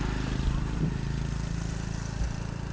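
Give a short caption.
A motor vehicle's engine running steadily with road and wind noise.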